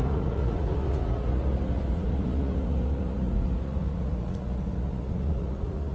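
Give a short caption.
BMW 535i (F10) turbocharged straight-six engine heard from inside the cabin, its pitch slowly falling as the car slows.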